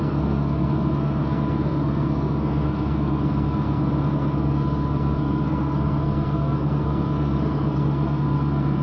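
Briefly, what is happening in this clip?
Tractor engine running steadily at working speed while pulling a round baler through hay windrows, heard from the operator's seat, with a thin steady whine above the engine drone.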